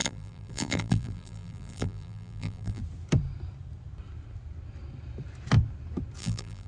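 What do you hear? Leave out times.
A 14 mm wrench tightening the lock nut of a brake light switch: irregular sharp metallic clicks and taps, some in quick runs of several clicks, as the wrench is worked on the nut against the pedal bracket.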